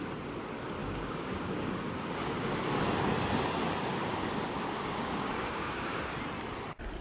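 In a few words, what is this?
ocean waves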